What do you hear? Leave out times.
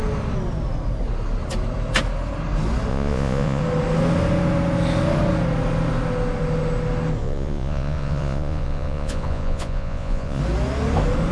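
Loader's diesel engine, heard from inside the cab, running under load and revving up and down again and again as the machine drives and scoops road salt with its bucket.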